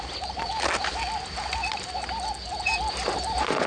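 An animal calling in a fast, even run of short wavering notes, over a faint steady high tone. Two brief rushing noises come about a second in and near the end, the second the loudest.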